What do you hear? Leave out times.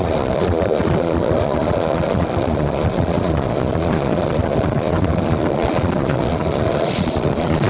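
Moving passenger train heard from inside the carriage: a steady rumble and rattle of wheels on track.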